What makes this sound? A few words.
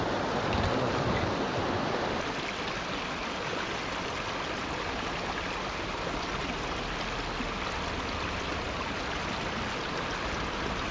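stream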